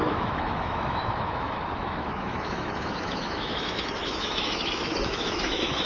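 Steady rush of water pouring from a small side inflow into a river. It grows brighter through the middle, and a few short knocks come near the end.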